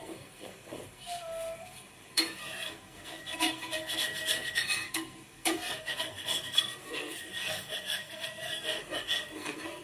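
A rough rasping, scraping noise starts abruptly about two and a half seconds in and goes on for about seven seconds, with a few short faint squeaks before it.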